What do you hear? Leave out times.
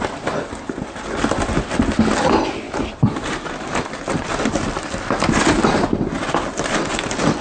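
Fabric rustling and crinkling with irregular soft taps as a fabric egg-crate grid is handled and its edges pressed onto the rim of a softbox.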